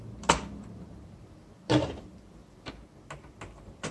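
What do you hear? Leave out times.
LEGO Technic plastic pieces clicking and snapping as blue friction pins are pressed into beams and panels are pushed into place by hand: a string of separate sharp clicks and knocks.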